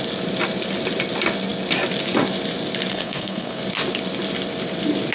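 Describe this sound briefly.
Food sizzling steadily in a hot pan, with scattered short sharp clicks and taps over it.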